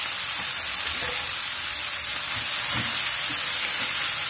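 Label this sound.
frying food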